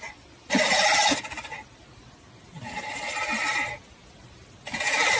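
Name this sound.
cat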